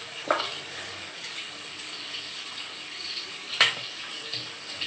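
Rolling pin working puri dough on a metal plate, with two sharp clicks of the pin against the plate over a steady hiss.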